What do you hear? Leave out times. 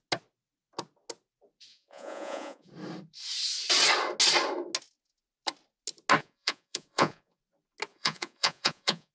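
Small magnetic balls clicking as they snap together one by one, in quick irregular clicks.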